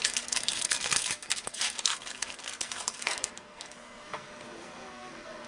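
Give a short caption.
A trading-card pack wrapper being torn open and crinkled by hand.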